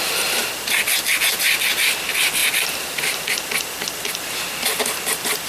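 Paintbrush bristles scratching across a painted board in quick back-and-forth strokes, laying on acrylic paint. The strokes come about four a second, then thin out to a few fainter ones about halfway through.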